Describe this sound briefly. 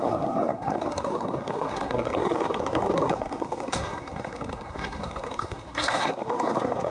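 Skateboard wheels rolling over paving tiles with a steady rumble, broken by a few sharp clacks.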